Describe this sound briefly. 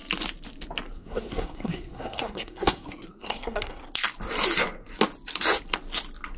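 Close-miked crunching and chewing of sauce-coated fried chicken: irregular crisp bites and chews, one after another.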